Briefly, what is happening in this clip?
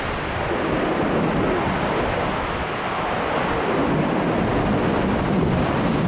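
Whitewater rapid rushing and splashing around an inflatable cataraft, heard from close to the water.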